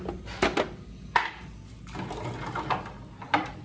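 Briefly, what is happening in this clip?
Irregular clinks and clanks of stainless steel trays, pots and a ladle as cooked goat trotters are lifted out of a boiling pot and dropped into a steel tray.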